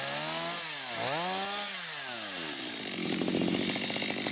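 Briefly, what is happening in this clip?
Stihl chainsaw running and cutting wood.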